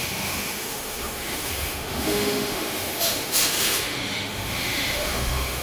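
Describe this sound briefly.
Scraping and rubbing from hand work on temporary hoarding panels.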